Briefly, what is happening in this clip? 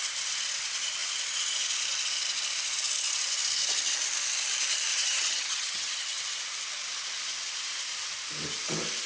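Several battery-powered toy train engines running on plastic track.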